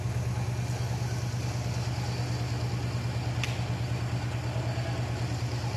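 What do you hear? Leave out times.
Steady low mechanical hum, like an idling engine or motor, with a few faint scattered clicks.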